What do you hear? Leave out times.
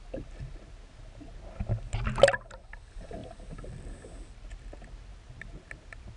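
Sea water sloshing and splashing around a camera held at and below the surface, with a low rumble and irregular knocks and splashes.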